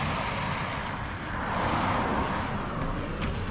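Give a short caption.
Ikarus EAG E94 city bus approaching and pulling in to the stop over wet road, its engine and tyre noise growing louder.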